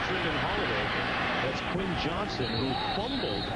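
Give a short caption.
Large stadium crowd cheering a home-team touchdown.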